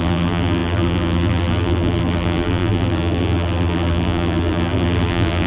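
Boat engine running steadily with a constant hum, under an even rush of wind and water noise.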